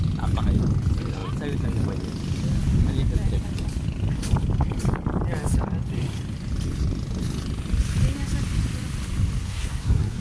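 Wind buffeting the microphone in a constant, uneven low rumble, with faint indistinct voices over it.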